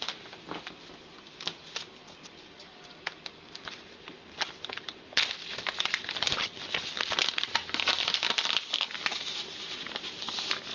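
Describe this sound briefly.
Irregular scratching, rustling and soft knocks as a cat pounces on and bats a small catnip toy across carpet and against a scratching post.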